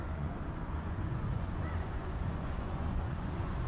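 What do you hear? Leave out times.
Street traffic passing.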